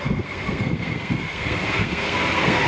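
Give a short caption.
Adelaide Metro 4000-series electric multiple unit running into the station past the platform: wheels on the rails and a whine from the electric drive that slides down in pitch.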